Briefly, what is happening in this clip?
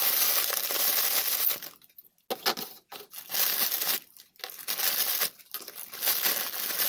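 Computer-part packaging being handled and unwrapped: irregular crinkling and rustling in bursts.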